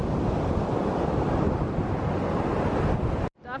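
Ocean surf breaking on a sandy beach, with wind rumbling on the microphone. The steady noise cuts off abruptly near the end.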